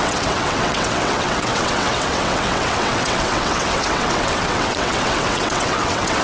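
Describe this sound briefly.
Steady rain, an even hiss with many small drop ticks scattered through it.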